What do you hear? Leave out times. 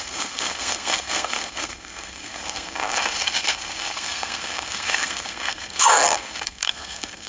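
Foil-jacketed flex duct insulation crinkling as it is handled.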